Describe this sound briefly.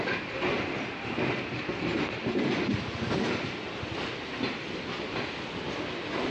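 Train rolling through a station, heard from on board.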